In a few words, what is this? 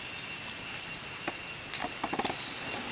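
leaf rustling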